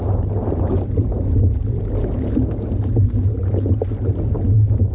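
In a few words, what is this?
kayak paddling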